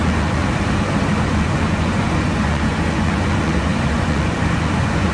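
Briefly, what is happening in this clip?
Steady rushing of air and engines heard inside an airliner's cockpit in cruise flight: an even, deep hiss that does not change.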